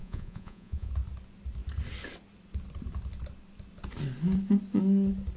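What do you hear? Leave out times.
Typing on a ThinkPad laptop keyboard: irregular runs of keystrokes with short pauses.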